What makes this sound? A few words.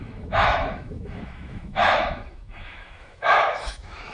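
breathing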